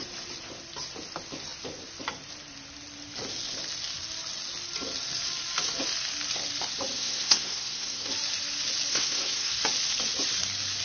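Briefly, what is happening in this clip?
Oil sizzling as chopped shallots, garlic and chillies fry in an aluminium wok, with a metal spatula scraping and clicking against the pan as it is stirred.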